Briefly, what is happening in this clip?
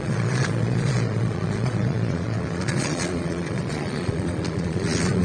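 Plastic courier mailer bag crinkling and rustling in short bursts as it is handled and turned over, over a steady low motor-like hum.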